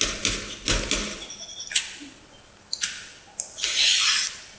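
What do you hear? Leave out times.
Stylus on a pen tablet while handwriting.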